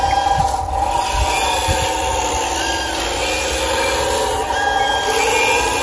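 A 1/14-scale hydraulic RC wheel loader running: a steady electric whine from its motors and hydraulic pump that changes pitch near the end as it works, with short high beeps over it.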